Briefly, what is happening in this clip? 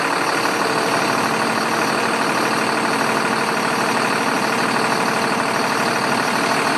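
Sterling L8500 dump truck's diesel engine idling steadily while the raised dump body comes down on its hydraulic hoist.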